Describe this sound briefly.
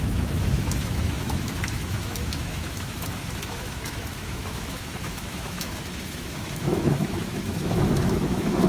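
Steady rain falling.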